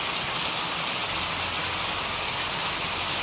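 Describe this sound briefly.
Steady rain: an even hiss with a few faint drop ticks scattered through it.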